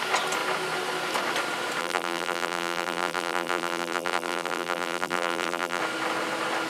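Boeing 737-700's CFM56-7B jet engines at taxi idle, heard inside the cabin: a steady hum and whine, with one tone slowly sinking a little in pitch, plus a few faint rattles.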